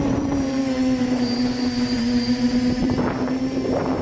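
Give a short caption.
TBS Discovery Pro quadcopter's electric motors and propellers humming steadily, as picked up by its onboard GoPro camera.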